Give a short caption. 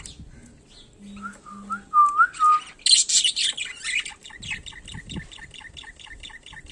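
A flock of budgerigars chattering.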